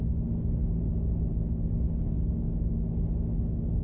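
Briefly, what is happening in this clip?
Plymouth Scamp cruising at steady highway speed, heard from inside the cabin: a loud, even drone of engine and road noise with a strong constant hum that does not change in pitch.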